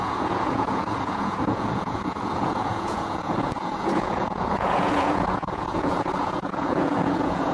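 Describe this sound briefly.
Running noise of a moving passenger train heard from inside a coach: a steady rumble and rattle.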